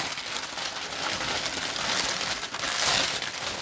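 Plastic bags of diamond painting drills crinkling and rustling continuously as they are handled, loudest about three seconds in.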